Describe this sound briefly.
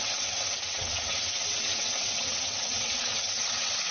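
Rohu fish pieces sizzling steadily as they shallow-fry in hot oil in a kadai.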